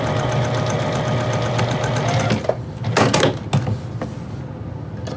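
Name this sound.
sewing machine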